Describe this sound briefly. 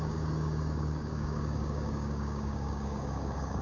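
1959 Chevy Viking truck's engine running while under way, with a faint high whine that slowly falls in pitch.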